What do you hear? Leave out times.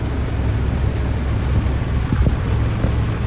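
Heavy rain pelting a car's windshield and roof, heard from inside the cabin as a steady hiss over a low rumble.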